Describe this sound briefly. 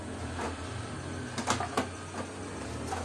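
Hands refitting an amplifier's circuit boards and aluminium heatsink into its metal chassis: scattered clicks and knocks of parts and metal being handled.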